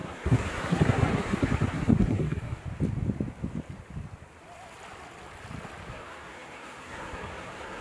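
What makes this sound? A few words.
waves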